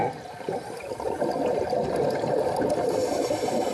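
A scuba diver's exhaled bubbles gurgling from the regulator, heard underwater. A short burst comes at the start, then a denser, steady bubbling sets in about a second in.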